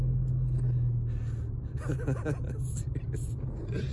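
Car engine and road rumble heard inside the cabin while driving, with a steady low hum that drops away about a second in. A man's voice comes in about halfway, and he laughs near the end.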